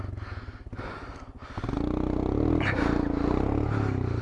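Motorcycle engine running, then revved harder about one and a half seconds in and held there as the rider tries to drive the stuck bike out of the rough trail.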